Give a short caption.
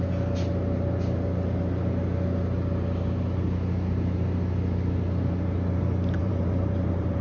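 Ship's machinery running with a steady low drone and a faint steady whine above it, with a few faint clicks.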